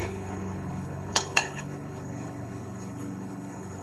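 Two quick clinks of a kitchen utensil against cookware, about one and a half seconds in, over a steady low hum.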